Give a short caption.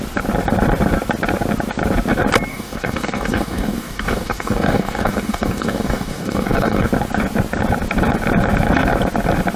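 Bicycle ridden over a bumpy dirt trail: the bike rattles and clatters and the tyres rumble on the dirt.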